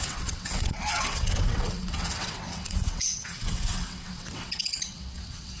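Lovebirds in a wire cage: knocks and rustling as the cage and camera are handled, with short high chirps, a quick run of four of them about five seconds in.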